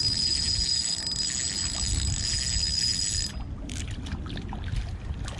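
Fishing reel cranked steadily to bring in a hooked fish: an even whir with a high, steady whine that stops abruptly about three and a half seconds in, followed by a few short clicks.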